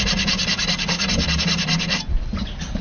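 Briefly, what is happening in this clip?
Thin-bladed wooden frame saw cutting by hand through a hardwood beam: a steady rasp of rapid back-and-forth strokes, broken by a few short pauses.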